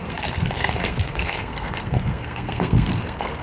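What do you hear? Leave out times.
Thin clear plastic Lego parts bag crinkling as it is handled, with small plastic pieces clicking against each other in an irregular patter.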